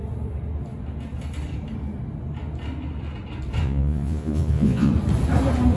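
Hydraulic glass elevator car running with a steady low rumble. About three and a half seconds in it gets louder, with knocks and the sliding of its doors as it stops and opens.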